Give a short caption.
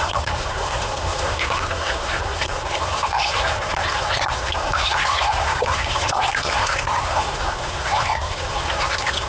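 Gentle water lapping and trickling in small irregular splashes, a soft-waves relaxation sound, over a faint low steady hum.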